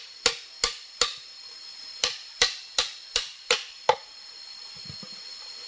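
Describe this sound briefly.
Machete blade chopping into bamboo.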